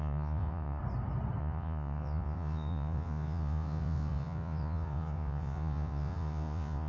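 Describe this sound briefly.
Steady low rumble of outdoor morning ambience, with faint bird calls and chirps scattered over it.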